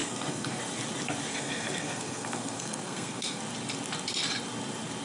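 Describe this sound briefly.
Garlic and shallots sizzling in butter in a frying pan, with a spatula clicking and scraping against the pan.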